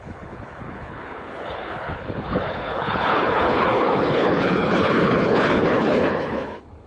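Embraer E-Jet regional jet's two turbofan engines at takeoff power as it lifts off and climbs out. The noise builds over a few seconds to a loud peak with a faint high whine on top, then cuts off abruptly near the end.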